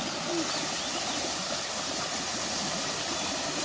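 Steady outdoor background hiss, with no clear single event standing out.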